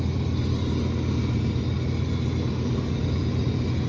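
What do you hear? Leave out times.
Motorhome engine running steadily with a deep hum.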